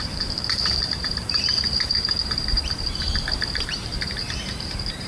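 Insects shrilling steadily in a high tone, with runs of quick clicking from a fishing reel being wound in on a hooked whiting.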